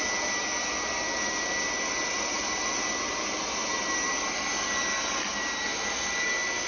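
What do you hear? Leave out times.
Handheld hair dryer running steadily, blowing a wet small dog's coat dry.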